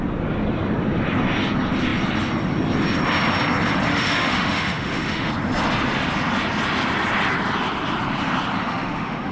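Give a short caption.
Cessna 525 business jet's twin Williams FJ44 turbofans during landing: a steady low rumble as it comes in and touches down.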